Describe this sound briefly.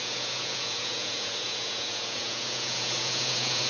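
Parrot AR.Drone 2.0 quadcopter's four electric motors and propellers spinning up with a rising whine at take-off.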